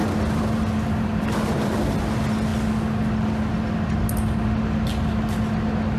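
Steady low hum of an indoor pool hall, with splashing from swimmers diving in about half a second and one and a half seconds in, and a short sharp click about four and a half seconds in.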